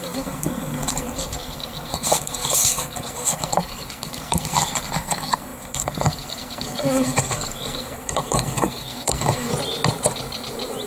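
Dry eucalyptus leaf litter crunching and crackling in short scattered clicks as someone moves over the forest floor, with insects buzzing faintly.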